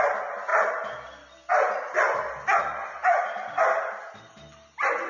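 A dog barking repeatedly: two barks, a short pause, then five barks about half a second apart and one more near the end.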